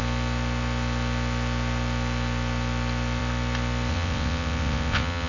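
Steady electrical hum made of several steady tones, with a few faint clicks, the clearest about four and a half seconds in.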